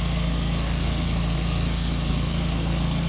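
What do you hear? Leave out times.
Tru-Cut sawmill running steadily under its engine, with a steady high whine above the engine's drone.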